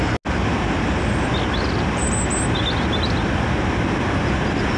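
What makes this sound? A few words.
ambient noise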